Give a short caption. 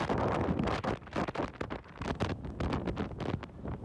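Wind buffeting the microphone: a loud, uneven rush that rises and dips in gusts.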